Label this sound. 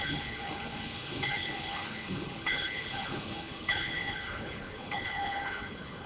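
steam locomotive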